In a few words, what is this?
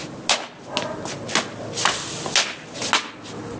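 kendo practice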